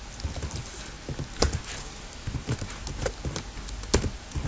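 Computer keyboard keystrokes, a dozen or so single clicks at an uneven pace.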